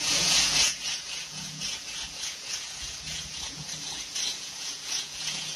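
Angle grinder working on a stainless steel railing: a loud burst of grinding hiss about a second long, then a run of short grinding strokes, about two or three a second, as the disc touches the steel again and again.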